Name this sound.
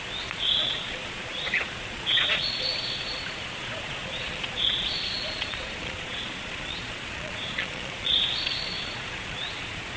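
songbird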